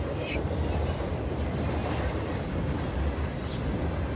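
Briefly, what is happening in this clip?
Intermodal freight train of double-stack containers and trailers on flatcars passing close by, played backwards.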